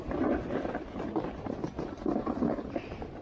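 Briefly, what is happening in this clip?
A series of irregular knocks and clacks, a dozen or more hard taps at uneven spacing, over a steady low rumble.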